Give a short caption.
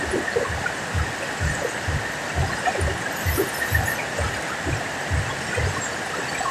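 Steady faint rush of a wide, muddy river flowing past rocks.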